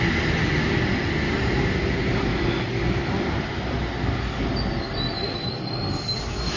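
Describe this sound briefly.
Waratah electric multiple-unit train running along the platform.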